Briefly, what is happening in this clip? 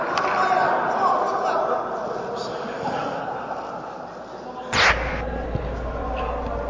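Men's indistinct shouts and chatter in a large echoing indoor hall during a game of football.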